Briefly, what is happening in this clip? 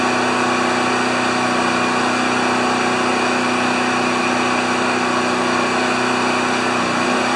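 John Deere LX178 riding mower's liquid-cooled twin-cylinder engine running steadily during a warm-up after an antifreeze change.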